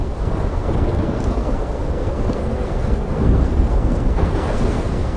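Heavy rain pouring with a low rumble of thunder that swells to its strongest about three and a half seconds in.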